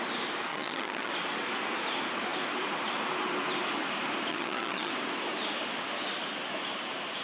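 Outdoor ambience: a steady rushing noise with faint repeated chirps, and a thin high-pitched tone that comes in twice, most strongly near the end.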